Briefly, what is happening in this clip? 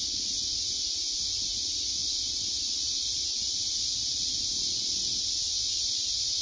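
Steady high-pitched insect chorus, an even shrill hiss that does not let up.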